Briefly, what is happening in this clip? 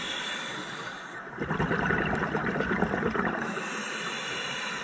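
Scuba diver breathing through a regulator underwater: a hiss on each inhalation alternating with the bubbling of exhaled air, about six slow breaths.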